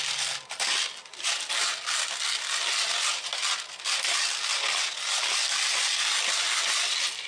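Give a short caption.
Twist-top pepper grinder crunching black peppercorns.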